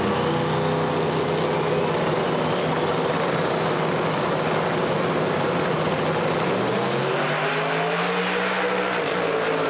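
Two drag cars' engines, one a twin-turbo big-block Chevy V8 in a Mazda RX7, running hard at the starting line, then launching and pulling down the strip partway through.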